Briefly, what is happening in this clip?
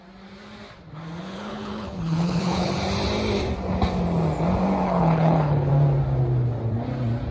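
Rally cars at full throttle.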